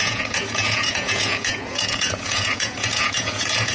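A spoon scraping and stirring watermelon pulp against a metal mesh sieve, a quick irregular run of short scratchy strokes as the juice is pressed through.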